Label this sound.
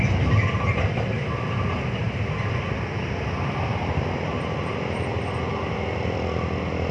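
truck engine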